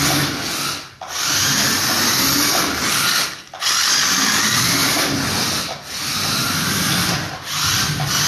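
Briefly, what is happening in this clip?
Toy RC rock crawler's small electric motor and gearbox whining, rising and falling, with its tyres scrubbing on a smooth tile floor. The sound comes in bursts with brief stops as the throttle is worked.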